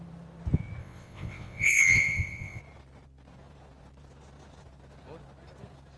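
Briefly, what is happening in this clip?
Low thumps and knocks on a PA microphone.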